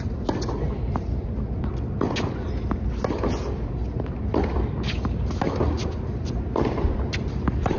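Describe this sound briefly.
Tennis rally on a hard court.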